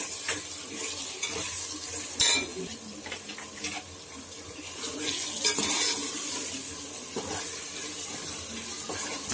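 Sliced onions frying in plenty of ghee in a large metal pot, a steady sizzle as they start to turn golden brown. A steel spoon scrapes and clanks against the pot at irregular intervals as they are stirred.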